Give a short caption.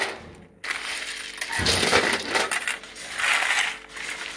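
Shovels and forks digging into a pile of crushed rubble stone and tipping it into a metal wheelbarrow, the stones crunching, clattering and clinking.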